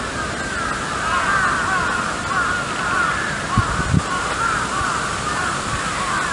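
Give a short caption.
A flock of birds calling, many short calls overlapping in a continuous chatter.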